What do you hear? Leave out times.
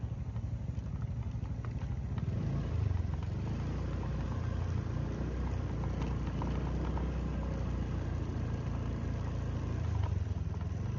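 Motorcycle engine running steadily while riding along a rough path.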